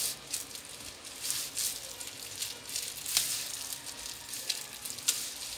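Plastic pry tool scraping along the edge of a Samsung Galaxy Tab A 10.1 as the tablet is pried open, with short scratchy scrapes and a few sharp clicks.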